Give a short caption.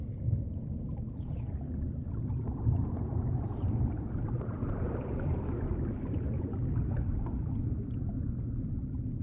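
Steady low rumble of moving aquarium water.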